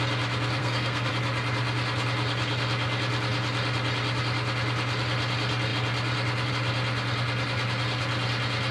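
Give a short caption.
Metal lathe running under power feed while a high-speed steel tool skims the copper commutator of an electric motor's armature, a steady machine hum.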